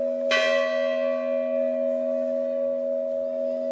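A large bronze bell, its clapper pulled by a rope, struck once about half a second in. It rings on with several steady tones, the high ones fading over the next few seconds while the deep hum lasts.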